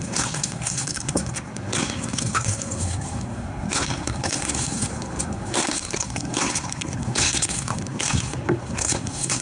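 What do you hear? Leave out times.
A TOPS Bushcrafter Kukuri 7 kukri chopping into an old dead branch laid on a stump.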